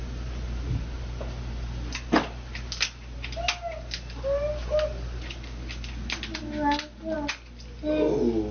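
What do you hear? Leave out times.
Snow crab leg shells being cracked by hand and snipped with scissors: irregular sharp cracks and clicks, mixed with close chewing and mouth sounds.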